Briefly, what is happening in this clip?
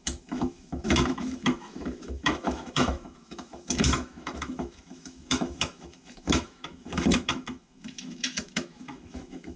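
Irregular clicks, taps and knocks of small bolts, nuts and a flat mounting bracket being handled and fitted together by hand.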